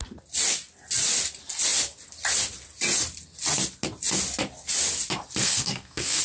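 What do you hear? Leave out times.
Short straw hand broom sweeping a tiled floor.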